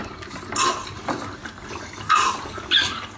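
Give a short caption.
Baby rhinos drinking from a feeding bottle.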